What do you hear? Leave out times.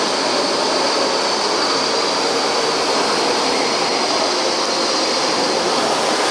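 Baltimore Metro Subway train pulling out of an underground station past the platform: a loud, steady rush of wheels on rail with a thin high whine on top.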